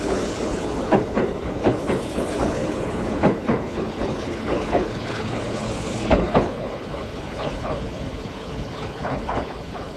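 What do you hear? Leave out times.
Kintetsu Urban Liner limited express electric train pulling out of the station.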